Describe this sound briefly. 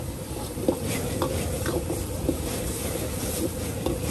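Stir-frying in a wok: a metal spatula clacking and scraping against the pan at an irregular pace while food sizzles, over a steady hum.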